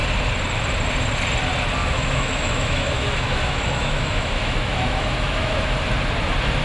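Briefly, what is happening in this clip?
Heavy rain pouring on a city street, a steady hiss mixed with the low rumble of passing traffic.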